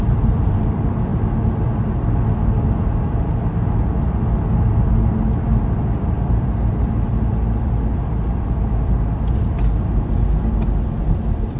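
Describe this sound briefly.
A car driving on a town road, heard from inside the cabin.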